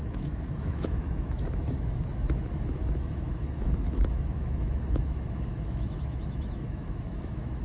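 Car cabin noise while driving slowly: a steady low rumble of tyres and engine, with one sharp knock about four seconds in.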